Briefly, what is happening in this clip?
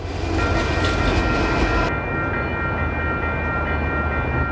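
Nathan K5LLA five-chime air horns on Union Pacific diesel locomotives sounding a series of blasts, some long and some short, over the rumble of the passing engines and wheels on the rail.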